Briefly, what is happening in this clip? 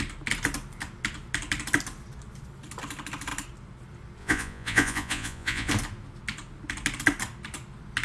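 Glossy Panini Prizm trading cards being handled and flicked through by hand, with a card in a rigid plastic holder.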